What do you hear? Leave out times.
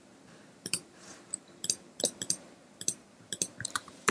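Computer keyboard keystrokes typing a line of code.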